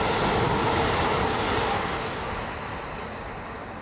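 Class 333 electric multiple unit passing at speed: steady wheel-on-rail running noise that starts to fade about halfway through as the train draws away.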